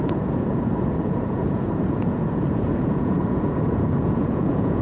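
Honda NT700V motorcycle cruising at a steady speed, heard from the rider's seat: a steady rush of wind, engine and road noise with a faint thin whine running through it.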